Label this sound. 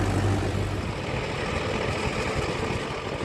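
tractor engine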